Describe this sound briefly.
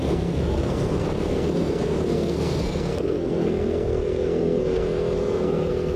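Yamaha NMAX 155 scooter's single-cylinder engine running steadily at cruising speed through its stock exhaust, its note wavering slightly up and down with the throttle.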